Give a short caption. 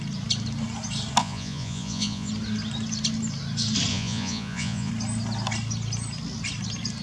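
Common starling singing: a varied run of short whistles, clicks and chirps.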